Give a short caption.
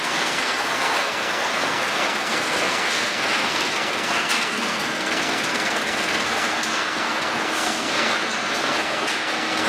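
Car assembly-line noise: a dense, steady clatter of machinery with frequent clanks and taps from tools and conveyors.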